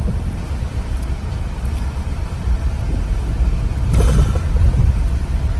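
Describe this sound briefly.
Low, steady rumble of a car's tyres and suspension heard from inside the cabin, driving slowly over a rough, wet dirt road.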